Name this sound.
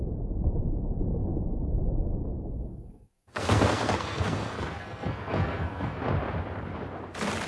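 thunderstorm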